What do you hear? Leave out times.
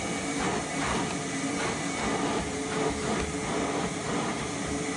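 Vacuum cleaner running steadily with its hose brush nozzle drawn along a dog's coat. It is a steady rushing noise with a hum whose pitch shifts slightly now and then.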